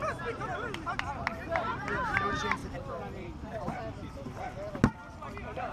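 Players and spectators shouting and talking across an open field, with one sharp thump about four and a half seconds in: a foot kicking a rubber kickball.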